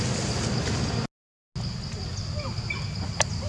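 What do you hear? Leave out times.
Outdoor ambience: a steady high insect drone over a low rumble.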